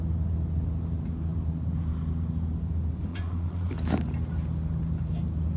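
Insects calling steadily in a high-pitched drone over a low steady hum, with two short sharp clicks about three and three and a half seconds in.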